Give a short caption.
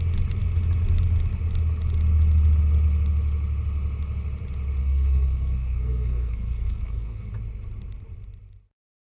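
An off-road vehicle driving along a bumpy dirt track.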